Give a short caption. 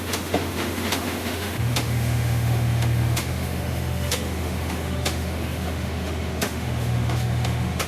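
Metalworking machinery on a diesel cylinder head: a machine's motor hums steadily with scattered light ticks.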